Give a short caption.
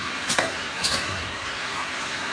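Automatic bottle capping machine and conveyor running.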